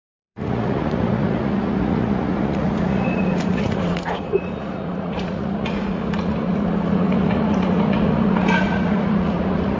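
Dead silence for about a second, then a steady low hum over a hiss of background noise, with a few light clicks and knocks.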